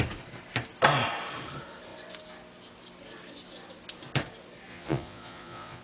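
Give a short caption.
A handful of sharp, irregular knocks and taps as crumpled junk-mail paper balls are handled and pushed down onto the nail points of a board.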